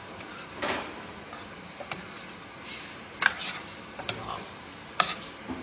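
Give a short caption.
Metal spoon stirring and scraping chicken curry in a stainless steel saucepan, with sharp irregular clinks of the spoon against the pan over a steady sizzle from the pot on the gas flame.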